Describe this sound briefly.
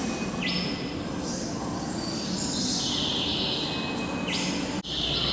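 Gallery room ambience.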